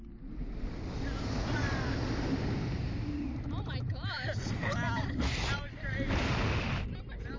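Wind rushing over the microphone of a camera mounted on a Slingshot reverse-bungee ride capsule as it is launched into the air, starting suddenly just after the start. The riders' voices yell and laugh over it, loudest between about three and a half and six and a half seconds in.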